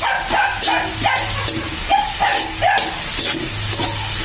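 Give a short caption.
Chicken, onion and garlic frying in oil in a metal wok, sizzling, while a spatula scrapes and clatters against the pan. Over this come short, high whining squeaks, again and again.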